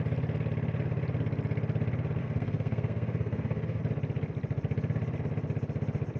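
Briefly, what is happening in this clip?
Small motorboat engine running with a steady, even drone.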